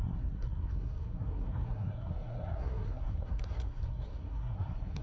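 Passenger train running along the line, heard from inside the carriage at a window: a steady low rumble of wheels on rails. There is a brief sharp click near the end.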